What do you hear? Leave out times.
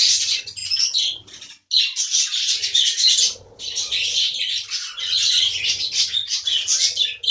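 A flock of budgerigars chattering and warbling continuously, with wings fluttering now and then as birds fly about.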